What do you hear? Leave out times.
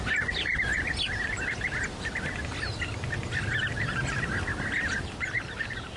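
European bee-eaters calling at their breeding bank: many short, rolling, trilled calls overlapping in a continuous chatter, with a few higher chirps above.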